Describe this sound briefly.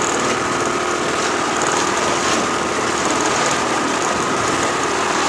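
Small outboard motor running steadily at cruising speed, with water rushing past the hull.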